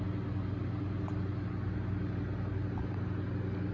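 Steady low mechanical hum with two faint clicks.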